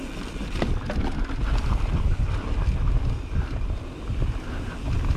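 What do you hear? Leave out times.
Wind buffeting the microphone of a camera on a mountain biker descending a dirt trail, under the rolling of the tyres and a steady clatter of the bike rattling over bumps.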